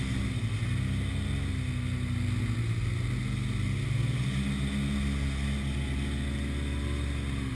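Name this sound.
UTV engine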